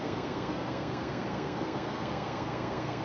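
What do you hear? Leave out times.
Paint booth exhaust fan running steadily, a constant rushing noise with a low hum under it.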